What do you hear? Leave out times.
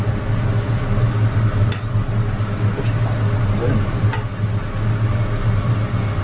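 Steady low hum of a running electric motor.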